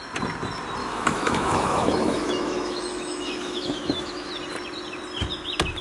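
Birds singing while a hatchback's tailgate is opened and things are handled in the boot, with footsteps on gravel. A steady hum comes in about two and a half seconds in, and two sharp knocks sound near the end.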